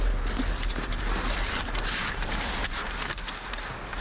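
Hockey skate blades scraping the ice and low wind noise on a referee-worn camera's microphone as the referee skates. A few sharp clacks of sticks and puck come through over it.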